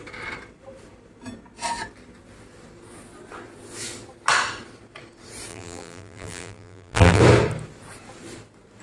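Kitchen handling sounds: scattered light clicks and knocks, a sharper clatter about four and a half seconds in, and a loud, heavy bump about seven seconds in.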